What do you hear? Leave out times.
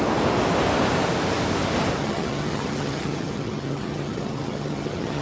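Seawater rushing and breaking over the hull of a vessel under way.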